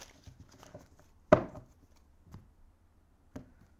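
Tarot cards being riffle-shuffled and bridged: a short rustling cascade of cards at the start, then one sharp knock about one and a half seconds in, followed by a few lighter taps as the deck is handled on the table.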